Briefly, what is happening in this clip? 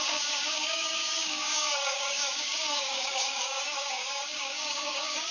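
Angle grinder fitted with a sanding disc running steadily as it sands a pine board panel: a motor whine whose pitch wavers slightly with the pressure, over the hiss of abrasive on wood.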